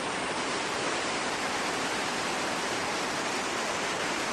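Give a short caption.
The massive cascades of the Iguaçu Falls rushing as one steady, unbroken hiss of falling and churning water, with little bass.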